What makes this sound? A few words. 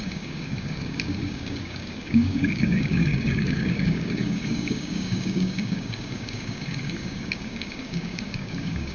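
underwater bubbles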